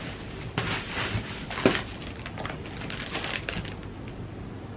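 Bubble wrap rustling and crinkling in short handfuls as it is pulled aside in a cardboard box, dying away about four seconds in.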